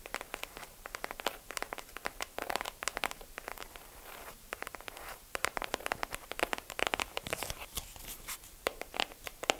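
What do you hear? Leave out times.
Fingernails scratching and tapping on a small teal box held close to the microphone, an uneven, dense run of small scratchy clicks.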